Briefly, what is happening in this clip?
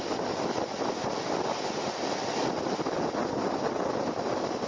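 Steady road and wind noise of a car cruising at highway speed, an even rush of tyres and air.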